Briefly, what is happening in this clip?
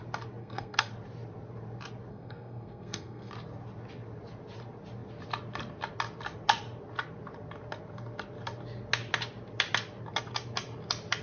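Irregular hard-plastic clicks and taps as a toy RC truck's plastic remote-control transmitter is handled, turned over and worked at with a small screwdriver. The clicks come in clusters.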